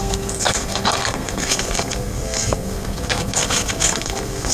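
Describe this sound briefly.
Clear plastic binder sleeve pages crinkling and rustling as trading cards are handled and slid into their pockets, with scattered small clicks and taps, over a faint steady low hum.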